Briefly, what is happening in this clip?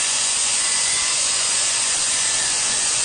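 Angle grinder with an abrasive disc running under load as it grinds the face of a steel knife blank cut from a circular saw blade.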